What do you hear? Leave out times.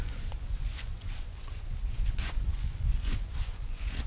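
A Scandi-ground bushcraft knife shaving long curls off a wooden stick in repeated short scraping strokes: a feather stick being carved.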